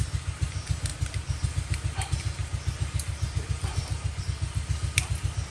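A small engine running steadily, a low throb at about eight pulses a second and the loudest sound throughout. Over it come a few light metallic clicks as pliers bend the wire trigger of a wire-mesh rat trap.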